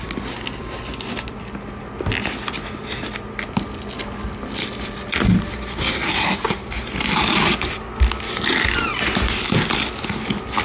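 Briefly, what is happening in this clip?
Packing tape being picked at and peeled off a cardboard shipping box by hand: irregular ripping and crinkling of the tape.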